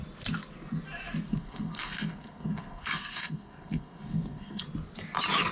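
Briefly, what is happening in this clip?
People chewing and eating a soft meal of buckwheat dhindo with potato curry, with a few short, sharp eating noises mixed in.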